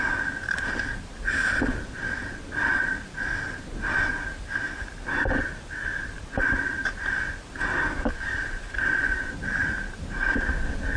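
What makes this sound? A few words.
breathing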